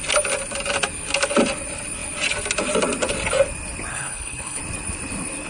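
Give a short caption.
Scattered clicks, taps and scrapes of a live crab being handled on the floor of a small wooden boat, its legs and shell knocking against the hull.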